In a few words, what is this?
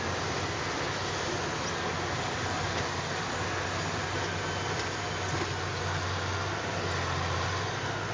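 scraper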